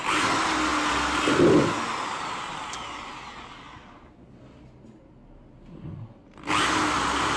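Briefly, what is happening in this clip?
Electric drill with a small bit drilling a row of holes through a thin black plastic seedling tray.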